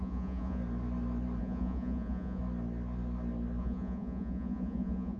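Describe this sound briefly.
Polaris RZR 900 side-by-side's twin-cylinder engine pulling steadily under load while climbing a sand dune.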